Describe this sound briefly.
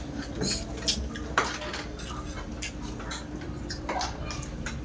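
Forks and spoons clinking and scraping on ceramic plates and small bowls while eating, as scattered light clicks.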